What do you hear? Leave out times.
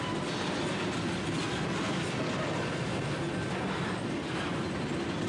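Covered hopper cars of a grain train rolling steadily past close by: a loud, even rumble of steel wheels on rail with clicking over the rail joints.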